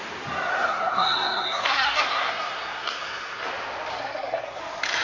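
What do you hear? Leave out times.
Live sound of an ice hockey game in an indoor rink. Repeated sharp clacks and thuds come from sticks, puck and boards, mixed with players' voices calling out in short shouts.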